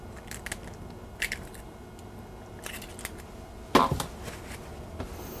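An egg cracked open over a mound of crumbly biscotti dough on a wooden table, then bare hands working the dry, crumbly mixture. The sound is a few light clicks and soft crunches, with one louder knock just after three and a half seconds in.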